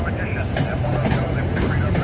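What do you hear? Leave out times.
MBTA commuter rail train, led by a single-level cab car, passing close by into a tunnel.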